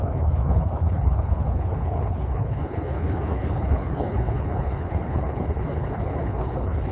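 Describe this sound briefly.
Steady low rumble of wind buffeting the microphone, with a fainter hiss above it.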